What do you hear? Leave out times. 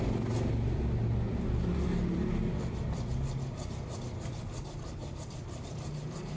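A small hand blade sawing and scraping through the woody roots of a wisteria bonsai stock, in uneven scratchy strokes that swell and fade several times.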